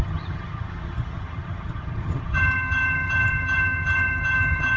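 Grade-crossing warning bell starting to ring about halfway through, a steady rapid ding with about three strokes a second, as the crossing activates for an approaching train. Wind rumbles on the microphone underneath.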